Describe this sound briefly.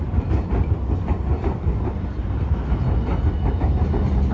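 Hiroshima Electric Railway Green Mover LEX low-floor tram passing close.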